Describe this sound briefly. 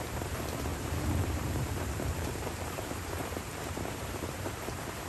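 Tropical summer thunderstorm: steady rain falling on forest.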